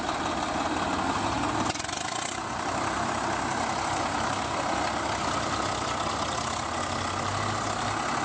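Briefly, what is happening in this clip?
Diesel tractor engines running under load as the tractors pull through deep mud.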